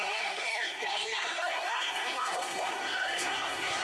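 Speech throughout: several voices talking at once, overlapping.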